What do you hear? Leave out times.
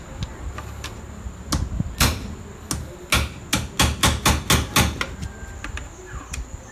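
Hammer tapping a metal punch against the bent tab of a lock washer on a gear nut, to flatten it so the nut can be undone. Sharp metal knocks in irregular groups.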